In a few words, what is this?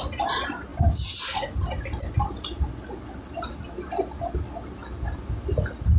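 eating noodles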